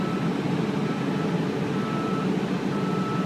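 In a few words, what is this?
reversing alarm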